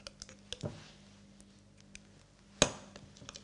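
A spoon clicking and scraping against a jar as solid ghee is scooped out, a few light taps, then one sharp knock about two and a half seconds in.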